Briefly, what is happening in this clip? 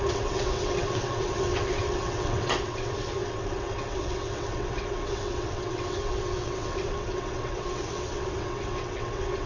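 Thin padauk veneer rubbing against a hot bending iron as it is pressed and worked by hand, over a steady hum and hiss.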